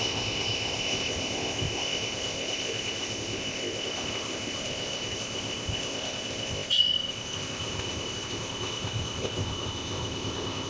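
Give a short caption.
River rapids rushing steadily over rocks.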